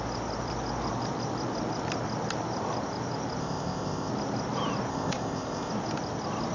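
Outdoor night ambience: a steady dull rumbling noise with a faint, fast, high pulsing over it and a few sharp clicks, cutting off abruptly near the end.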